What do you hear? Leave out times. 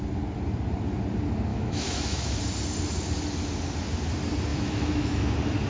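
A diesel locomotive hauling a passenger train pulls into the platform.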